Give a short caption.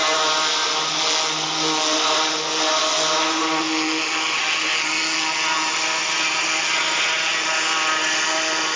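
Hot-water pressure washer running steadily on its 14 HP Kohler Command Pro gasoline engine, with the high-pressure spray hissing as it hits the steel tracks and undercarriage of an excavator.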